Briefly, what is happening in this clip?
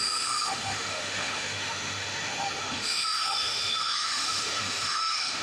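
Small wood lathe running with a steady hum while a hand-held turning tool cuts the spinning wooden spindle, a scraping hiss with a high-pitched whine.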